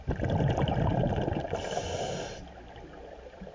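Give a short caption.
Scuba diver breathing through a regulator, heard underwater: a short hiss on each inhale.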